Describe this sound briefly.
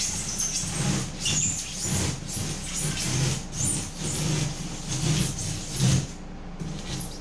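Hand saw cutting through pink extruded polystyrene foam board in a long run of back-and-forth strokes, uneven in pace.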